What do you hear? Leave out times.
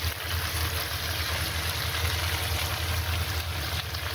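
Sliced tomatoes, onions and garlic sizzling in oil in a frying pan while they soften, over a steady low rumble.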